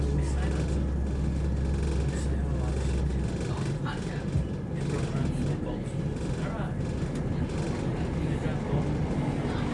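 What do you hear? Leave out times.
Running noise inside a Southern class 171 diesel multiple unit on the move: a steady low drone from the underfloor diesel engine under rumbling wheel and track noise.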